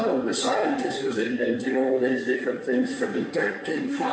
Defford SIGINT enclave and National Trust hist centre - 2009-03-26 174238 Defford airfield hist centre